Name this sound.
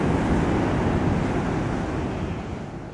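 ocean surf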